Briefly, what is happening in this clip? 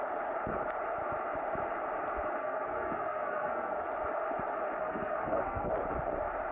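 Muffled underwater sound picked up by a submerged camera: a steady hiss with uneven low rumbles as water moves against the camera.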